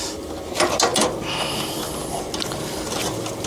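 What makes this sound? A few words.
hammer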